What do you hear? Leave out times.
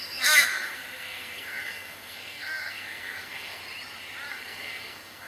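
An animal calling repeatedly in short calls.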